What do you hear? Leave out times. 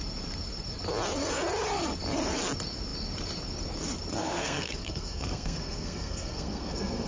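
Crickets chirping in a steady, high, pulsing trill.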